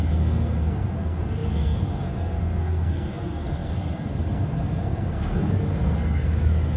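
Cabin noise inside a Zhong Tong LCK6180GC bus under way: the Doosan GL11K CNG engine's low steady drone mixed with road and body rattle noise. It eases a little about halfway through, then builds again.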